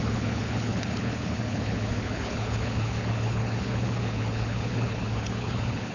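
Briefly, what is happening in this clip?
Bugatti Veyron's quad-turbo W16 engine through an aftermarket sports exhaust, in several short clips.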